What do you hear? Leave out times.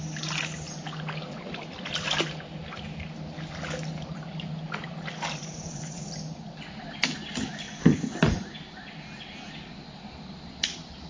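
Kayak paddle strokes in calm river water: short splashes, drips and trickles off the blade.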